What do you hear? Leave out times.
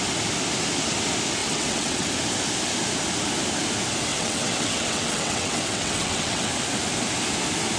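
A tall waterfall's plunging water, a steady, even rushing roar.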